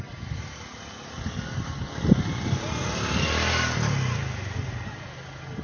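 A motor vehicle passing on the road, its engine and tyre noise swelling to a peak a little past halfway and then fading away. A single sharp knock sounds a little after two seconds in.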